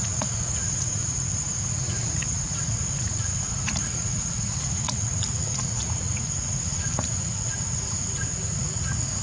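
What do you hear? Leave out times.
Steady high-pitched insect drone holding one pitch, over a low rumble, with a few scattered small clicks.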